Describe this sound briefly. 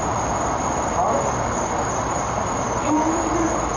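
Crickets trilling steadily on one high pitch over a faint background hiss.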